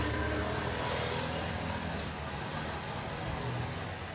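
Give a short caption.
A motor scooter passing close by.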